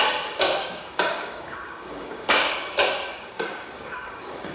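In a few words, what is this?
leg extension machine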